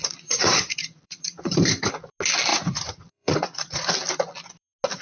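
Trading card box being opened and its foil packs pulled out: a run of short crinkling, tearing rustles, about five of them.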